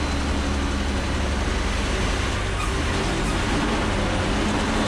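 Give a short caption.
Heavy truck's diesel engine labouring uphill, heard from inside the cab as a loud, steady drone.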